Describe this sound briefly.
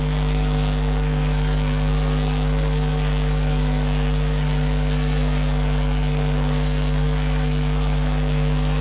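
Steady electrical mains hum with a buzz and hiss, unchanging throughout; the passing narrowboat is not heard.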